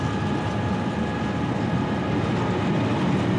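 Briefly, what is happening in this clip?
A Class 66 diesel-hauled freight train of open box wagons rolling past at speed: a steady, loud rumble with wheels clattering over the rail joints and a few steady tones.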